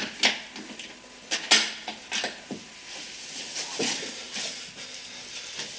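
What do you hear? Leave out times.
Scattered small knocks, scrapes and rustles of a person moving about in the dark.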